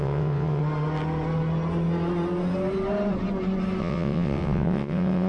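Hyundai Veloster N TCR race car's turbocharged four-cylinder engine running hard at high revs, its note holding fairly steady and creeping up in pitch, with a brief break about four and a half seconds in.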